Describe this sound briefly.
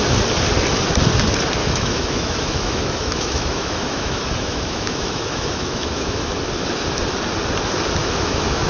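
Wind rushing over the microphone of a mountain bike riding down a muddy dirt track: a steady rush.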